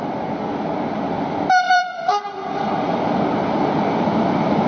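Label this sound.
train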